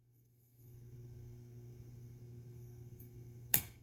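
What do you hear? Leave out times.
A hammer tapping a metal driver tool to seat the reverse detent's dust cap in the ZF S5D 320Z gearbox case, working against the stiff reverse detent spring.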